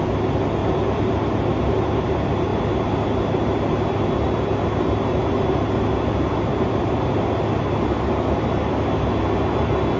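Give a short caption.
Steady cabin noise inside an Embraer E190 jet airliner in flight: its turbofan engines and the rush of air over the fuselage, a deep even rumble with a faint high steady whine on top.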